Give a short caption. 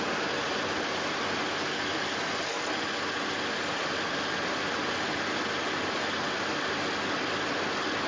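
John Deere 5320 tractor's diesel engine running steadily under load, with the PTO-driven John Deere 270 disc mower's spinning discs and gear train running as it cuts grass hay.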